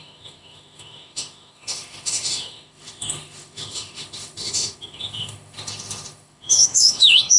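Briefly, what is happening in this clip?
Cinereous tit (gelatik batu) singing.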